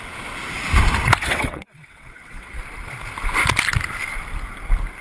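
Shallow sea water splashing and sloshing right at the camera, with louder splashes about a second in and again past three and a half seconds. The sound cuts out briefly just before two seconds in.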